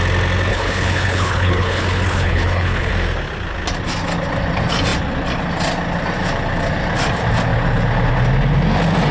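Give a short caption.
A farm tractor's diesel engine running steadily.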